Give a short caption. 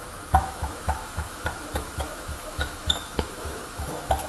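A metal fork pricking thin rolled-out dough.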